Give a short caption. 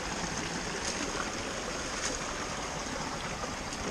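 Small forest stream running steadily over rocks and a low cascade.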